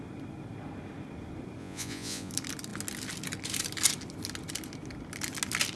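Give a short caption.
Thin plastic film around a cheese slice crinkling as it is handled and peeled.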